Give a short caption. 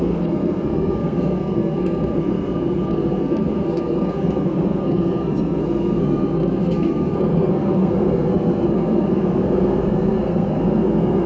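Airbus A319's jet engines running steadily, heard from inside the cabin at a window seat over the wing.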